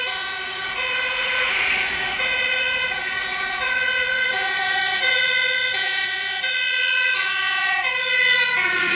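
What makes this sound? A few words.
fire engine siren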